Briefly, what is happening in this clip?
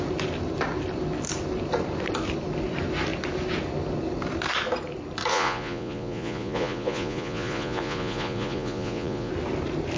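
Cut flowers and foliage being handled while arranging: small rustles and crackles.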